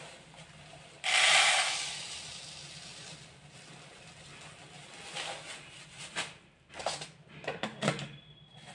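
Plastic packet of urad dal crinkling in the hands as the dal is poured into a plastic storage jar, with a sudden loud rush about a second in and scattered crackles near the end.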